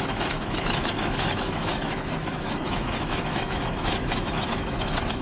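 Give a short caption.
Car engine and road noise heard from inside the cabin while driving: a steady rumble with a faint even hum.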